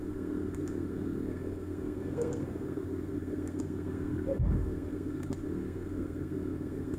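A steady low mechanical hum, with faint light ticks every second or so and one dull thump about four and a half seconds in, the loudest sound.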